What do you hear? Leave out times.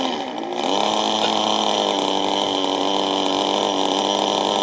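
Model-aircraft glow engine running on the ground, its speed dropping and picking up again several times while its fuel mixture is set with the needle valve.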